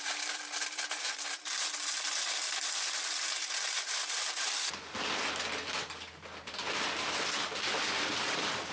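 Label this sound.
plastic bag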